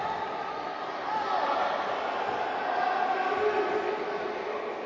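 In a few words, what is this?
ball bouncing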